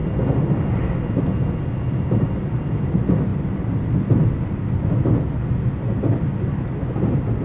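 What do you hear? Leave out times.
Running noise inside a JR West 227 series electric train's motor car (KuMoHa 227) while it is under way. There is a steady low rumble of wheels on rail, with scattered louder thumps from the wheels.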